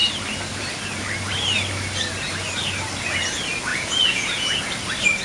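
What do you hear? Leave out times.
Many birds chirping and calling without a break, a dense overlapping chorus of short, high chirps and whistles.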